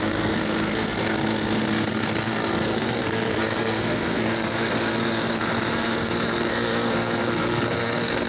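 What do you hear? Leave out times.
Motorcycle engine running steadily on the move, its note sinking slowly.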